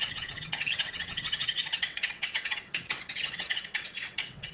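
Spatula stirring gel polish and cleaner in an airbrush's metal colour cup: a fast, faint run of scraping ticks.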